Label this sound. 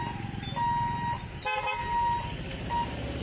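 level crossing alarm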